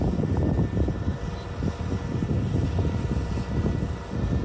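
Tracked combine harvester's diesel engine running as the machine drives along: a dense low rumble with a faint steady whine over it.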